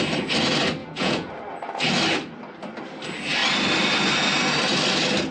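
Handheld cordless power tool running in short trigger bursts, about five of them, then held on for one steady run of about two seconds past the middle.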